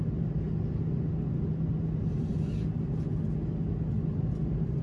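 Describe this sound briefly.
Steady cabin drone of an Airbus A330-300 in flight, heard from a window seat over the wing: the Rolls-Royce Trent 700 turbofans' hum, with a constant low tone, under the rush of air past the fuselage.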